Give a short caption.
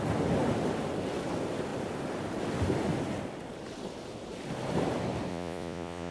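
Sea waves breaking and washing up a beach.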